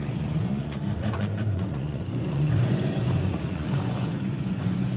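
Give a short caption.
Many demolition derby cars' engines running at once, revving up and down in turn, with scattered sharp crunches of metal as cars ram one another.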